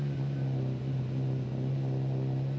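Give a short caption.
Lamborghini Murciélago's V12 engine idling steadily, just after being started.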